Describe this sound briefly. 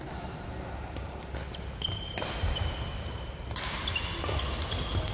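Badminton rally.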